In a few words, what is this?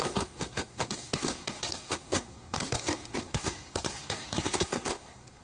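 firework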